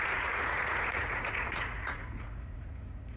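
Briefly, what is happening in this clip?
Audience applauding.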